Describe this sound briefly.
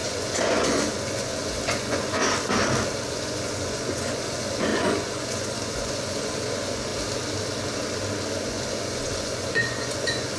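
Steady sizzle of food frying under the lid of a cast-iron grill pan. Scattered clicks and knocks run over it, among them small clinks of a metal fork in a glass jar.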